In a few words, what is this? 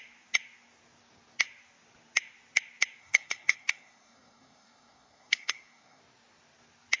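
keyboard clicks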